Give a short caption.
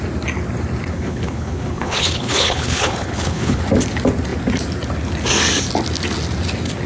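Chewing and biting into a rice musubi close to the microphone.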